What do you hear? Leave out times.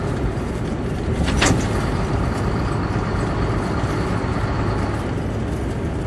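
Steady engine hum and tyre rumble of a vehicle driving on a winter dirt road, heard from inside.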